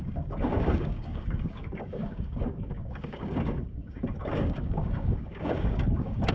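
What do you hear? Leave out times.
Wind buffeting the microphone in a dense low rumble, with scattered knocks and bumps as fishing gear and the catch are handled in a small open boat.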